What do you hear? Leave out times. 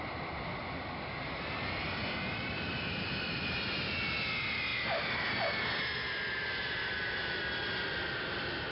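Airliner jet engines and rushing air heard from inside the cabin during landing.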